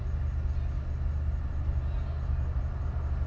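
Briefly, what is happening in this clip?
Steady low engine drone of a train idling at a station platform, with no change as the approaching train is still far off.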